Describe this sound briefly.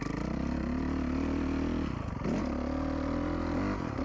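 Motocross bike engine being ridden, its revs rising and falling over and over.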